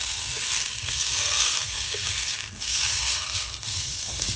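Cooking oil and meat sizzling steadily on the heating plate of a plastic-pipe heat-fusion welder, running at about 300 degrees, as more oil is poured on.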